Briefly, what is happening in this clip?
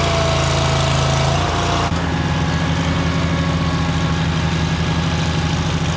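Engine of a Dingo mini loader running steadily under load as it drives forward and pushes soil with its front blade.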